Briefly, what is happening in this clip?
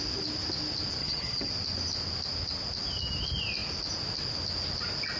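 Forest ambience: a steady, high, fast-pulsing insect trill.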